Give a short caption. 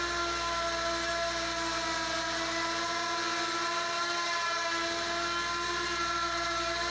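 ROA Parkour 280 racing quadcopter's motors and propellers whining in flight.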